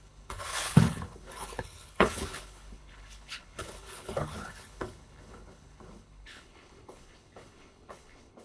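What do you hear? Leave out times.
Kitchen handling noises.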